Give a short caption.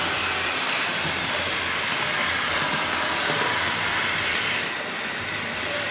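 Model trains running on layout track: a steady whir of small electric motors and wheels rolling on rails.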